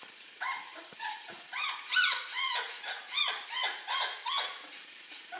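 Young Czechoslovakian wolfdog puppy whining: a quick run of about a dozen short, high cries, each rising and falling in pitch, lasting about four seconds.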